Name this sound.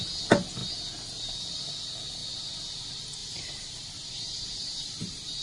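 water tap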